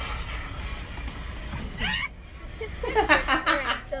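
A woman laughing loudly in quick repeated peals during the last second, after a short high vocal sound about two seconds in, over a low steady hum.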